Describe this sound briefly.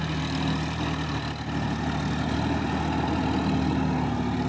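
Sonalika DI-50 RX Supreme tractor's diesel engine running steadily under load while its rotavator churns through a flooded paddy field.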